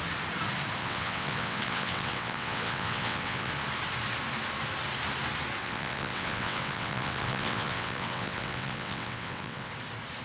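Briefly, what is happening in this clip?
H0-scale model freight train rolling across a metal truss bridge: a steady, dense rattle of wheels on track with a low motor hum underneath.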